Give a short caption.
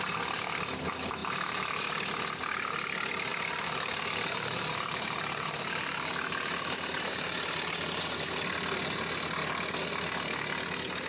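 Subcompact tractor engine running steadily, driving a PTO wood chipper's flywheels: a constant mechanical drone with a steady engine hum and no clear load changes.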